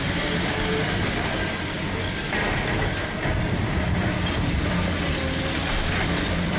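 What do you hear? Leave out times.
Liebherr R 944 C demolition excavator working: its diesel engine running steadily under hydraulic load while the long-reach demolition jaw crushes concrete. Sharp cracks and crashes of breaking concrete and falling debris.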